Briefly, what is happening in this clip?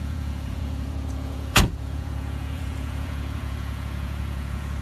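2017 Mercedes-AMG G65's twin-turbo V12 idling with a steady low hum.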